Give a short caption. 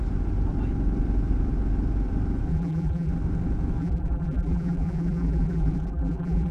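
Helicopter engine and rotor noise heard from inside the aircraft.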